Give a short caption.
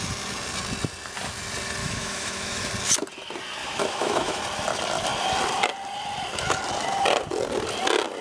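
Small battery-driven motor of an infrared remote-controlled Beyblade top (IR Control Galaxy Pegasus) running as it spins in a plastic stadium, a steady whir, with voices over it.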